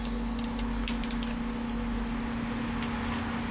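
Computer mouse clicking several times in short, irregular bursts over a steady background hum and hiss.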